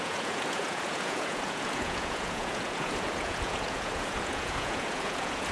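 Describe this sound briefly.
Shallow, stony stream running fast over gravel riffles: a steady, even rush of water.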